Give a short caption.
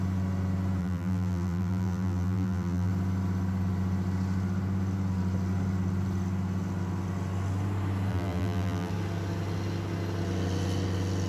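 Caterpillar 336D L ME hydraulic excavator's six-cylinder C9 diesel engine running steadily under working load as the machine digs and swings with a bucket of clay.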